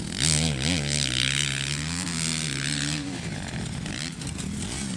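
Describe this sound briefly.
Motocross dirt bike engines revving up and down as the riders accelerate and shift around the track.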